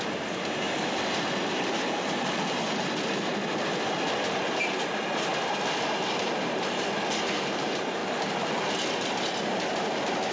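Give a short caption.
Direct Rail Services Class 88 locomotive 88002 passing with a long container freight train.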